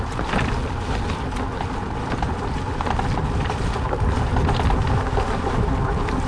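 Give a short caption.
Wheelchair with a Rehasense PAWS Tourer attachment rolling over a forest trail: tyres crunching and clicking over the ground under a steady hum, with wind rumbling on the microphone.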